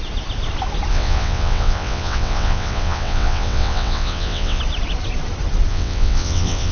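Outdoor nature ambience of birds and insects. Two quick trains of high chirps, then a short high insect buzz near the end, over a steady low rumble.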